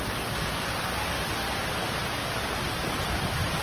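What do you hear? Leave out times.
Sheet-wave surf simulator: a thin, fast sheet of pumped water rushing steadily up the padded incline, a loud, even rush.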